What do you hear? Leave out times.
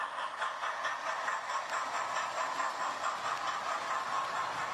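Model trains running on a model railway layout: small electric motors whirring and metal wheels clicking fast and steadily over the track's rail joints as locomotives and coaches pass.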